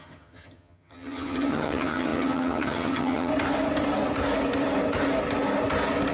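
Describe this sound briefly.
Power tool cutting a metal tube sleeve: after a few quieter knocks.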